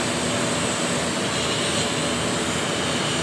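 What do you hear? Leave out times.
TIG welding arc and welding machine running on a vertical 3G plate joint: a steady hiss with a low hum underneath.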